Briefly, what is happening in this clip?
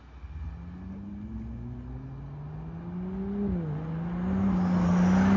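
Cars accelerating hard past one after another, engines revving loudly in separate passes.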